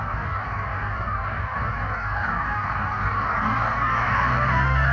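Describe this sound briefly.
Old Dodge pickup truck's engine running as the truck pulls slowly past.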